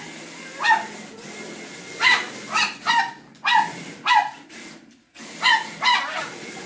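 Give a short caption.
A dog barking over and over at a radio-controlled car: about fifteen short, sharp barks in irregular clusters, some in quick twos and threes. Under the barks runs the faint steady whir of the RC car's electric motor and tyres on the floor.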